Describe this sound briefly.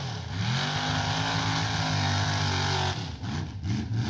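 Mud truck's engine working hard through a mud bog, revving up and down.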